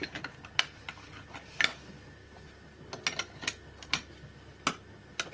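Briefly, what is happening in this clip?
Irregular sharp metallic clicks and clinks as hand tools and gearbox parts knock against the open crankcase of a Derbi Euro 3 moped engine during reassembly.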